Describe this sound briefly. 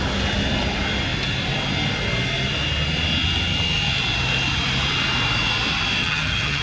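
Boeing 727-200 freighter's three Pratt & Whitney JT8D turbofans running at taxi power: a steady high whine over a low rumble.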